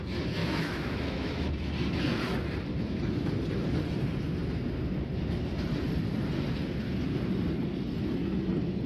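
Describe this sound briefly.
Mixed freight train rolling past, a steady rumble with wheels clattering over the rail joints.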